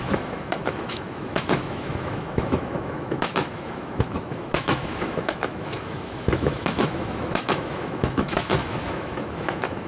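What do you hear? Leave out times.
Starmine fireworks barrage.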